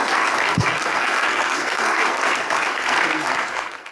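Audience applauding steadily, a dense patter of many hands clapping, which cuts off suddenly near the end. A single thump about half a second in.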